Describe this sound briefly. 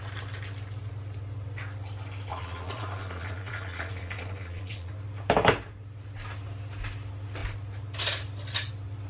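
Tea-making handling sounds in a small kitchen over a steady low hum.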